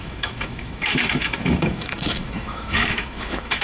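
Several short rustles and scrapes of a zippered clear-vinyl boat enclosure being opened and pushed through.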